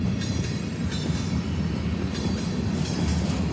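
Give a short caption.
Freight cars of a manifest train rolling past close by: a steady heavy rumble of steel wheels on the rails, with repeated clatter throughout.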